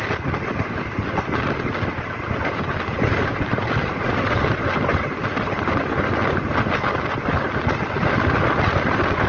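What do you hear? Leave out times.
Passenger train running, heard from a coach window: a steady rumble and rush of wind and wheels on rails, with scattered clicks from the wheels over the track.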